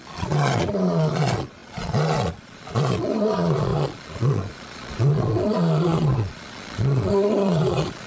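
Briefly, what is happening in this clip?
Male African lions roaring.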